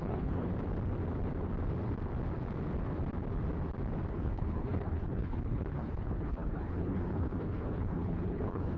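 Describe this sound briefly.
Loud wind noise on the microphone over the 2010 Triumph Bonneville T100's 865 cc parallel-twin engine running steadily while riding in traffic.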